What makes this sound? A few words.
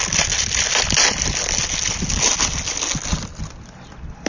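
plastic bag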